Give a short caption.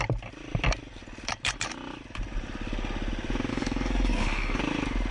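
Off-road dirt bike engine revving up and down as it works along a tight, rough trail, with many sharp knocks and clattering rattles from the bike hitting bumps and brush.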